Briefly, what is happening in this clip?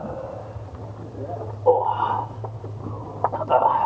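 Indistinct voices and grunts of people crawling through a cramped dark tunnel, with a few short knocks and a steady low hum beneath.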